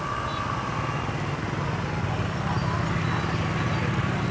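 Motorbike engines running steadily in slow market-street traffic, getting louder about halfway through, with people's voices in the background.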